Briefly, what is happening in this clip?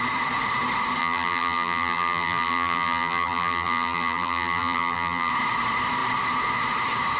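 Vertical wind tunnel running: a steady roar of air blasting up through the flight chamber, with constant fan tones in it at several pitches.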